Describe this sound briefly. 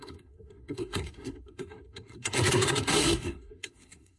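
Cordless impact driver driving a screw.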